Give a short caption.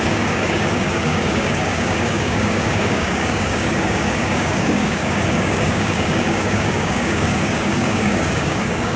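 Sawmill band saw running and cutting a bayur log: a loud, steady whir of the blade over the drone of the mill's motor.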